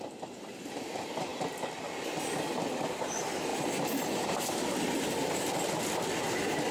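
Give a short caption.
A 12-coach electric multiple unit (EMU) local train passing close by at speed: a steady rumble with the wheels clattering over rail joints.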